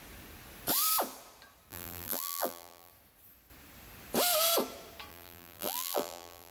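Handheld air drill triggered in four short bursts about a second and a half apart, each a quick whine that rises, holds briefly and drops away, with a hiss of air, as the bit is worked inside a steel hydraulic cylinder barrel.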